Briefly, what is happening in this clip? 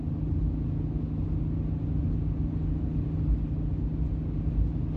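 Steady low drone of a car's engine and tyres, heard from inside the cabin while driving along a paved road.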